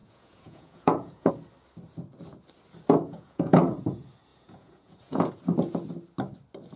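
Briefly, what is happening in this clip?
Irregular knocks, clinks and rubbing of hand work on the 4WD vacuum actuator housing: a metal part and an adjustable wrench are handled, turned and set down on a plastic truck bed liner while the wrench works a fitting loose from the housing.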